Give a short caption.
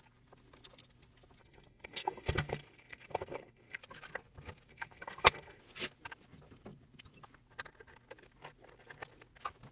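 Scattered clicks, taps and knocks of hands handling and fitting 3D-printed plastic parts and small screws.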